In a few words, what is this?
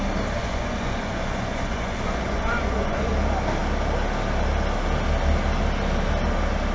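crane engine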